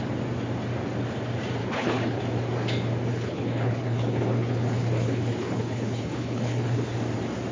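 Tunnel car wash equipment running: a steady low hum of motors under a rushing noise. A few short, sharper sounds about one and a half and two and a half seconds in.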